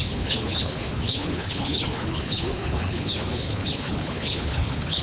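A bird chirping over and over, short high chirps coming about every half second to second, against faint outdoor background noise.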